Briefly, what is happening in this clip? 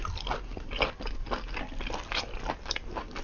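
Close-miked mouth sounds of someone biting and chewing sea snail meat: dense, irregular sharp clicks and wet smacks.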